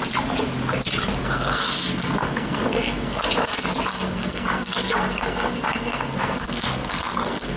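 Close-miked wet mouth sounds of a person eating noodles and rice by hand: sticky chewing, lip smacks and wet clicks, with short hissy stretches as noodles are drawn into the mouth.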